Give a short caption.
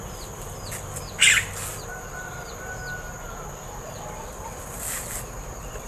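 A pet scops owl rustling its feathers as it spreads and shakes out its wings: a few short rustles.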